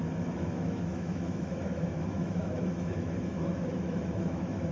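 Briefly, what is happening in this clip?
Steady low drone of a kitchen fan running.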